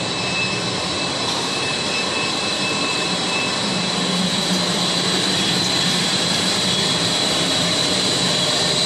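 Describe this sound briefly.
Steady industrial running noise of a microwave medical-waste sterilization plant in operation.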